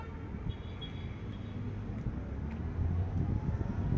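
Steady rumble of city street traffic, a little louder near the end, with a short high-pitched tone about a second in.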